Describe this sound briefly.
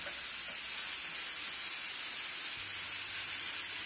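Frozen sliced champignon mushrooms hitting hot oil in a frying pan.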